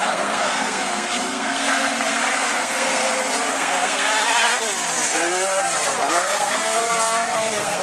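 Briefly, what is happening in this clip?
A pack of autocross cars racing on a dirt track. Several engines rev and change pitch over one another, with tyre and gravel noise underneath.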